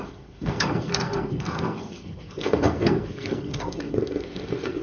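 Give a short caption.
Brass pipe fittings clinking and being turned by hand at a hot-water boiler's relief-valve tapping.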